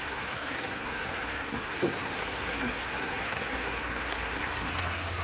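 Thick milk-and-sugar mixture sizzling and bubbling steadily in a kadai over a full gas flame as it cooks down into milk cake, with one brief knock about one and a half seconds in.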